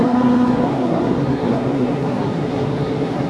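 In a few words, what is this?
piano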